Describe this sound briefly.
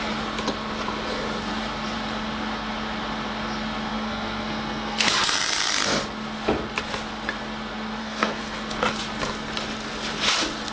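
Cigweld WeldSkill 135 A MIG welder tacking a new steel body panel.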